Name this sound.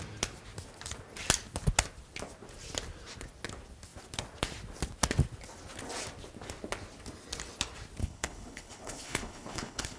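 footsteps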